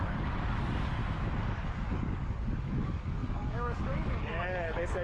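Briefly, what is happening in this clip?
Steady low rumble of wind buffeting the microphone of a camera on a bicycle ridden at speed, with faint voices now and then.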